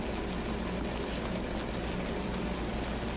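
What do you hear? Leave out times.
Broccoli frying in oil and liquid in a pan, giving a steady sizzle.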